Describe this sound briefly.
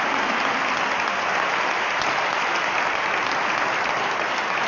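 Audience applauding.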